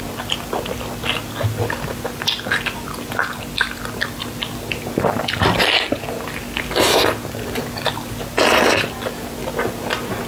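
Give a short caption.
Close-miked eating of soft, gelatinous braised meat: wet chewing, smacking and biting sounds at irregular intervals, with a handful of louder bites and slurps spread through.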